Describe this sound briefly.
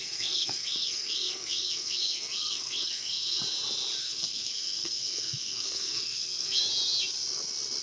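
A steady, high summer insect chorus fills the forest.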